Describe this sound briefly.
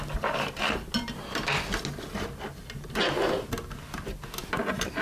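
A nylon zip tie being handled, wrapped around a plastic tank and pulled through. It makes irregular rubbing and scraping with many small clicks of plastic against plastic and the metal chassis.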